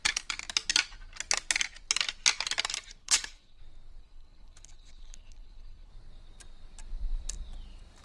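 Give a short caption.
Rattling antlers clashed and ground together in fast clicking, clacking bouts, imitating two whitetail bucks sparring to call in a buck.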